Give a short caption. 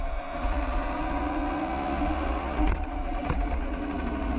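Vehicle engine running steadily on a race track.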